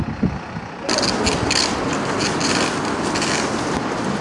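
A few low thumps, then about a second in a loud mechanical clatter of road-works machinery sets in and keeps going.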